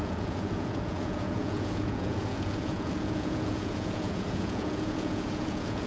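Steady road and engine noise inside the cabin of a Nissan Murano driving at highway speed, an even hum with a faint steady low tone running through it.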